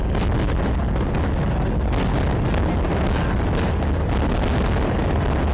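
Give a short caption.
Loud, continuous low rumbling noise with short sharp cracks scattered through it.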